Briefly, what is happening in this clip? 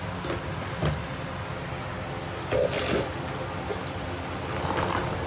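Clinks and knocks of a stainless steel steamer tray and a glass pot lid being handled and set down, with short ringing metal clanks.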